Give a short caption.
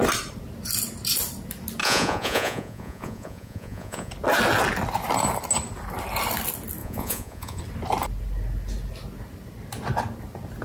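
Small plastic containers being handled by hand: irregular clicks, taps and short rustles as they are picked up, turned over and opened.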